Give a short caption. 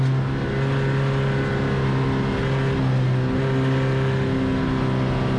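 Race car engines running hard at steady high revs.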